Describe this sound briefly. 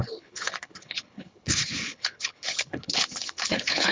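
Wrappers of Panini football trading-card packs crinkling and crackling as they are handled and opened.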